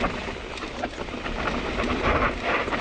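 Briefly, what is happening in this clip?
Yeti SB130 mountain bike descending a dry dirt and rock trail.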